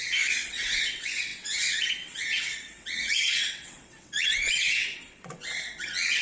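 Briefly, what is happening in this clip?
Cockatiels chattering and calling over and over in a colony aviary.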